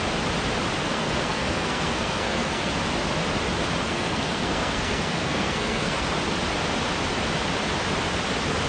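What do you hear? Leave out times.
Torc Waterfall, a tall cascade falling down a stepped rock face onto boulders, giving a steady, unbroken rush of falling water.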